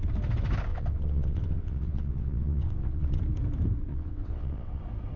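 Outdoor street ambience: a steady low rumble with scattered light clicks and rattles, and a brief burst of rattling about half a second in.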